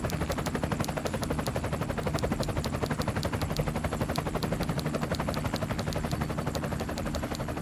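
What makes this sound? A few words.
mechanical chatter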